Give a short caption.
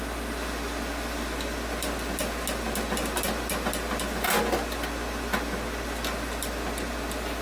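Screwdriver turning a small screw that fastens a sheet-metal holder bracket to the side of a rework station's metal case: scattered light clicks and ticks.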